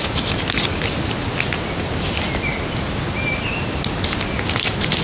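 Tissue foil crinkling and clicking faintly as fingers shape a folded origami model, with a couple of sharper clicks about four and five seconds in.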